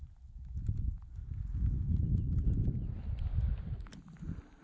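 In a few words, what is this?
footsteps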